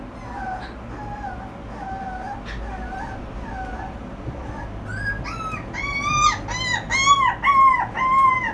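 Shiba Inu puppy whimpering in a series of short whines, about two a second. About five and a half seconds in they turn louder and higher-pitched.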